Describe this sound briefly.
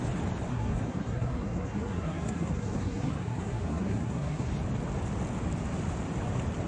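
Fast whitewater rushing steadily through a lake's spillway inlet.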